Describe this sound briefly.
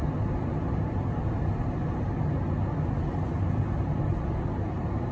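Steady low road and engine rumble heard inside the cabin of a car driving at highway speed.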